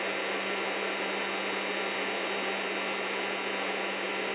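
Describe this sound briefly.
FreshRoast SR700 hot-air coffee roaster running steadily: the fan's whir and the rattle of beans tumbling in the glass roast chamber.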